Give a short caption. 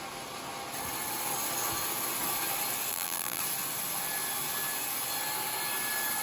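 Sawmill band saw cutting teak boards: a steady, loud sawing noise.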